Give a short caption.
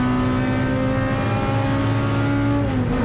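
Mazda MX-5's four-cylinder race engine revving hard, heard from inside the stripped-out, roll-caged cabin.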